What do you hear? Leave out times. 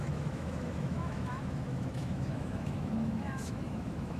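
Chevrolet Corvette C7 Stingray's 6.2-litre V8 running at low speed as the car pulls away.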